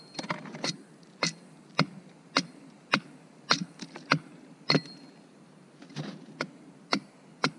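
Long-handled axe chopping into a small wooden blank, roughing out a carved cup. The chops come in a steady series, sharp and evenly spaced, nearly two a second.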